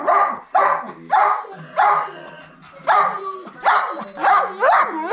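Harnessed sled dogs (husky mixes) barking and yipping with excitement: a dozen or so sharp barks in quick succession, with a short pause about halfway, some barks bending up and down in pitch.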